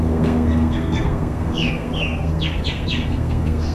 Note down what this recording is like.
Planes, flies and birds all buzzing around. Zoom H4n